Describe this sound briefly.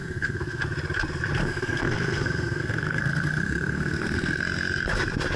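Dirt bike engine idling steadily.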